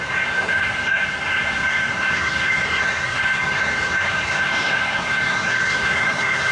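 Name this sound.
crossing bell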